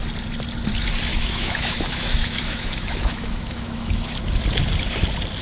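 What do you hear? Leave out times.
Wind buffeting the microphone and choppy sea water slapping and splashing against the hulls, with a low steady hum underneath.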